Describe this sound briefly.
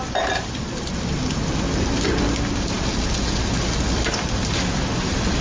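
Food sizzling on a hot flat-top griddle: a meat patty, a split sausage and a fried egg frying in oil.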